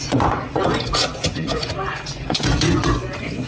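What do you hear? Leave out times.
Kitchen handling noise: short clicks, knocks and rustles as toppings are placed by hand onto a wrap lying on aluminium foil, with bits of low talk.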